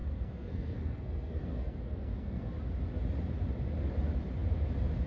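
Steady running rumble of a train crossing a steel truss bridge, heard from inside the carriage, slowly growing louder.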